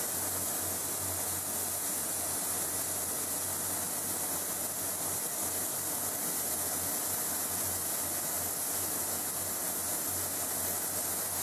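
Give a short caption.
Spray gun hissing steadily as it sprays mould material onto a steel armour piece, with a low hum beneath.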